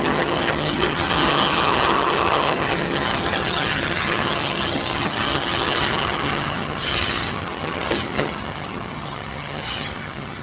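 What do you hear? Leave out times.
Class 52 'Western' diesel-hydraulic locomotive running.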